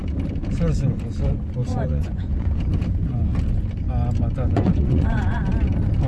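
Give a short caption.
Car driving on a rough unpaved gravel track, a steady low rumble of engine and tyres on the dirt heard from inside the cabin, with voices talking over it at times.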